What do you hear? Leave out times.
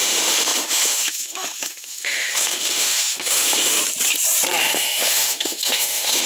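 Hands handling packaging: crinkling and rustling of plastic wrap and cardboard as shrink-wrapped disc box sets are pulled from a shipping box.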